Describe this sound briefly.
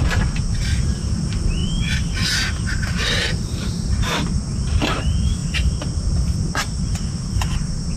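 Steady high-pitched drone of insects with birds chirping now and then, over a low outdoor rumble. Scattered light clicks and clinks of a utensil against a metal cooking pot and plate, a few sharper ones spread through.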